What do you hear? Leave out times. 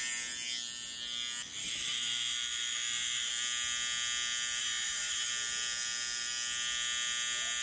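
Electric hair clippers running steadily against the skin while lining up a hairline, a constant motor buzz.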